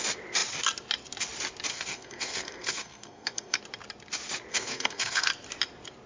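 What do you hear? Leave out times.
DuraCoat aerosol gun-coating spray can hissing in many short bursts, broken by brief gaps, as the coating is laid on in strokes for a first coat.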